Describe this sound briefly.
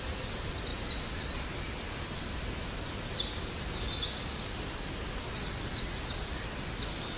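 Small birds chirping and singing, with several short rapid trills, over a steady rush of running stream water.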